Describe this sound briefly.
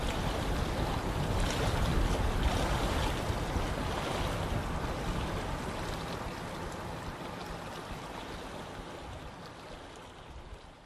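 Steady rushing background noise from an open microphone, with a few faint scattered clicks while code is typed on a keyboard.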